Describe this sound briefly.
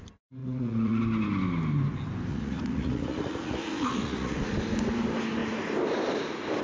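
BMW E46 sedan driven hard through a cone slalom, its engine revving up and falling away again and again between bends, with tyres skidding and squealing on the asphalt.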